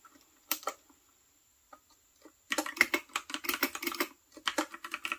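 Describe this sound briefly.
Typing on the mechanical keyboard of a Freewrite Smart Typewriter.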